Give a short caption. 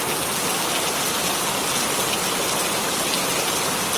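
Heavy rain falling steadily, a dense, even hiss of many drops.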